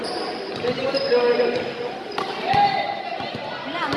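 A basketball bouncing and hitting the hardwood during play in a large indoor hall, with a few sharp thuds, one a little over two seconds in, another just after and one at the very end. Players' voices run underneath.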